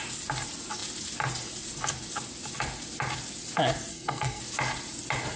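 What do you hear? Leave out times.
Santoku knife mincing garlic on a cutting board.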